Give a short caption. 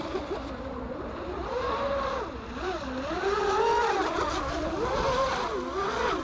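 Radio-controlled model racing boat's motor running across open water.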